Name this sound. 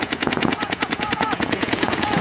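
paintball marker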